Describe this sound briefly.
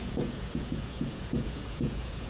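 Dry-erase marker writing on a whiteboard.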